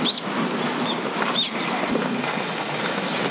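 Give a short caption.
A small bird chirping.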